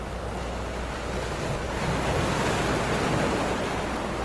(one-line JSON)
{"title": "頭城鎮龜山里, Yilan County - Rocks and waves", "date": "2014-07-29 16:34:00", "description": "Sitting on the rocks, Rocks and waves, Sound of the waves, Very hot weather\nZoom H6+ Rode NT4", "latitude": "24.94", "longitude": "121.89", "timezone": "Asia/Taipei"}